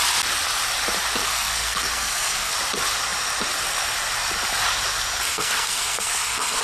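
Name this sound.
frying food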